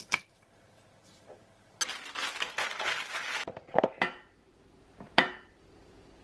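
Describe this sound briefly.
Kitchen sounds.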